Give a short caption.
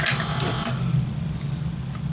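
Small battery-powered makeup-brush cleaning machine spinning with a steady high whine and low hum, with a few light clicks.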